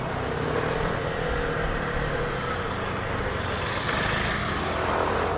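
ATR 72-600 twin-turboprop airliner at takeoff power, its engines and propellers giving a steady drone with a few held tones. The sound swells about three and a half seconds in, then falls away as the aircraft passes and climbs out.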